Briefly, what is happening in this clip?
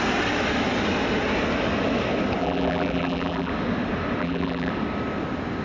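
Boeing 737 jet airliner on final approach.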